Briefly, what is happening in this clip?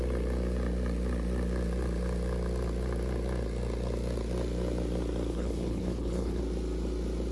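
2008 Yamaha R6's inline-four engine idling steadily through an M4 aftermarket exhaust while warming up after a cold start.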